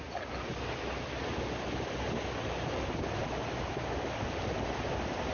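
Steady rush of wind and water from a motorboat under way on open water, with wind buffeting the microphone.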